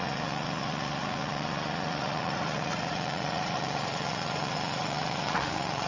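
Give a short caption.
Riding lawn mower's small engine running steadily at a constant speed.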